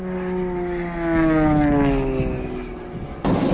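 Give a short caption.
Air-show pyrotechnic explosions going off.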